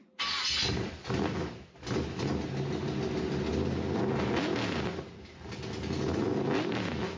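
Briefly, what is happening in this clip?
1955 Chevy Nomad V8 through fender well headers, used stock car mufflers and open 3-inch pipes, being started.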